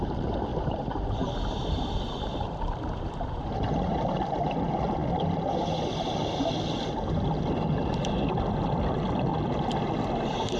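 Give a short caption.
Scuba breathing heard underwater.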